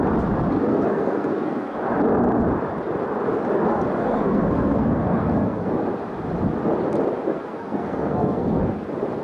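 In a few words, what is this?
jet engine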